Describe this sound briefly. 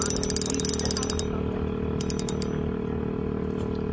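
Ultralight fishing reel being cranked to wind in line, a steady gear whir with a few sharp clicks.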